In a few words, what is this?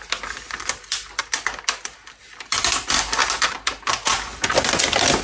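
tissue paper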